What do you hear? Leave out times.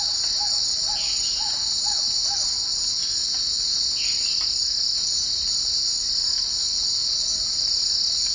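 Forest ambience: a steady, high-pitched insect chorus.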